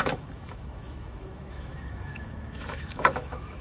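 Homemade paper rifle being handled and its bolt worked by hand: a short rattle of clicks at the start, then another cluster of sharp clicks about three seconds in. The spent case will not come out because the extractor is broken.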